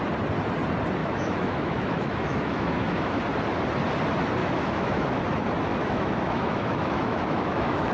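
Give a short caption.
Surf washing onto a sandy beach mixed with wind on the microphone.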